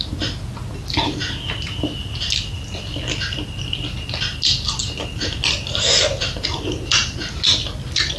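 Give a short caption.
Close-miked eating by hand: chewing and mouth smacks on rice and dal, with the wet squish of fingers mixing rice on the plate, heard as many short, irregular smacks.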